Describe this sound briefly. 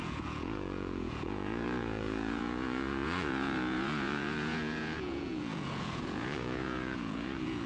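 Dirt bike engine revving hard and easing off over and over as the bike is ridden.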